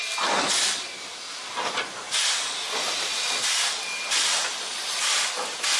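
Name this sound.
steam locomotive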